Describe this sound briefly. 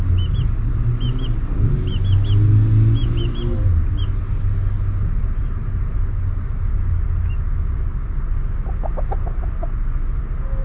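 Outdoor ambience around a flock of chickens: a steady low rumble.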